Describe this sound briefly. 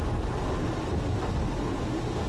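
Steady rumble and rattle of a moving Alishan Forest Railway Chung-Hsing passenger car, heard from inside the car, with occasional light clicks as the wheels run over rail joints.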